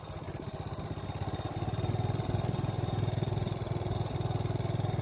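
Motorbike engine running steadily, getting louder about two seconds in.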